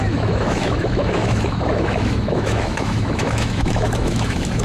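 Steady rushing noise of shallow river water, with wind buffeting the microphone and a few sharp clicks and knocks, the loudest about 3 and 4 seconds in.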